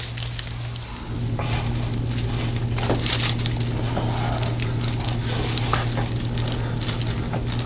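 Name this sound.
body rustling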